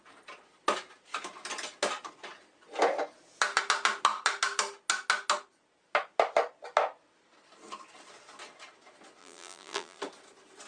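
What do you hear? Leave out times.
White PVC pipe fittings and a hose being handled and pushed together, a long run of clicks and knocks.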